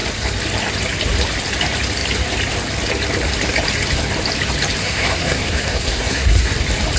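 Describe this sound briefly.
Steady trickling of water in the koi pond.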